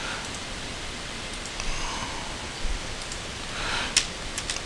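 Scattered clicks of computer keyboard typing over a steady background hiss, the keystrokes coming more often near the end.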